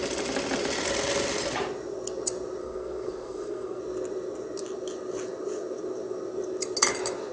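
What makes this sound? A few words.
sewing machine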